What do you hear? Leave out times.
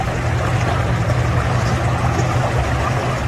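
Water rushing and gurgling past a boat's hull in a strong tidal current, over a steady low drone.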